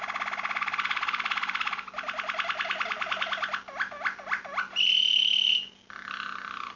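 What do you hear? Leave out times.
Male Malinois Waterslager canary singing.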